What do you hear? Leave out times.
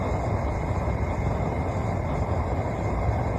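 Homemade bucket furnace's gas burner firing to melt aluminum scrap: a steady rushing noise of flame and air that holds one level throughout.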